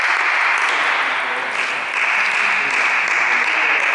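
Applause from a small crowd of spectators and teammates, a steady patter of hand claps that swells about two seconds in and again a second later.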